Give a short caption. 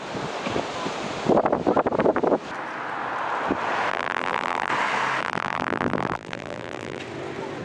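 Strong wind buffeting the camera microphone, with sea waves breaking on the shore. The noise changes abruptly several times where the shots change.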